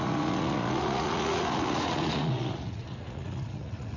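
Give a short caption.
Supercharged V8 drag car doing a burnout.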